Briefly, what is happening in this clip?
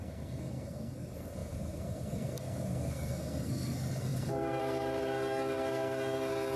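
A CSX freight train's diesel locomotive approaches with its engine rumble growing steadily louder.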